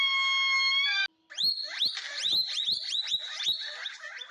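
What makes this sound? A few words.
monkey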